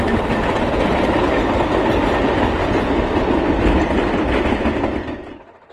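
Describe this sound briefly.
Narrow-gauge steam locomotive working a train of goods wagons, growing louder as it draws near.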